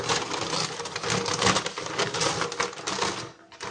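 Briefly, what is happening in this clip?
A sheet of newspaper crinkling and rustling in irregular bursts as it is pulled off over the nails hammered through it into a board.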